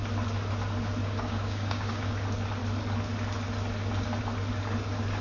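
Chicken wings deep-frying in hot oil in a pan over medium-high heat: a steady bubbling sizzle with faint scattered crackles, over a steady low hum.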